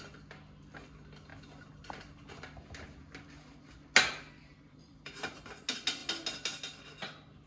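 Light metallic clicks and taps of a fennec fox and a cockatoo moving against a metal tray and brass coffee pots: one sharp clink about four seconds in, then a quick run of clicks, several a second, for just over a second.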